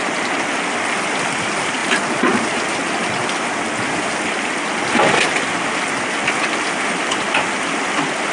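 Rushing mountain river, a steady even hiss of water, with a few light knocks, the loudest about five seconds in.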